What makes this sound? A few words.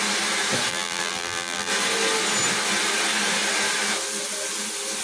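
steam locomotive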